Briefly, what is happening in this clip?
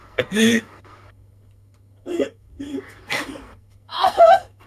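A person's voice.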